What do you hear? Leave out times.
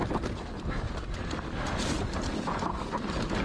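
Mountain bike riding down a dirt singletrack: continuous tyre and rolling noise with frequent knocks and rattles of the bike over bumps, under a steady rush of wind on the microphone.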